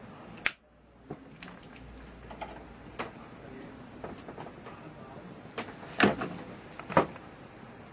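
Scattered sharp clicks and light knocks of a long-neck gas lighter being worked at the burner of a spirit-fired live-steam model locomotive, with a sharp click about half a second in and two louder knocks near the end as the lighter is set down on the bench.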